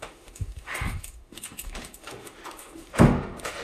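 A house door being opened and closed: latch clicks, a creak about a second in, and a loud thud as it shuts a little after three seconds.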